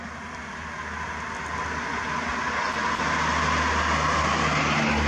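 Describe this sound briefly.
Road traffic.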